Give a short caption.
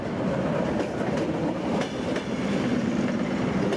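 ET2M electric multiple unit running past close by, its wheels clicking over the rail joints with a steady rumble.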